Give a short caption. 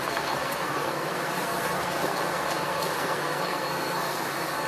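Iveco Stralis truck's engine running with a steady low hum, heard from inside the cab as the truck drives slowly.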